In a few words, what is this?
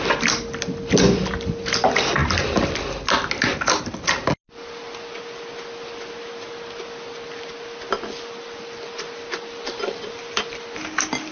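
slime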